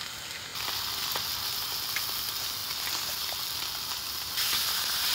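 Ham slices sizzling on a griddle plate over a portable gas stove: a steady hiss with small scattered pops, stepping up louder about half a second in and again near the end.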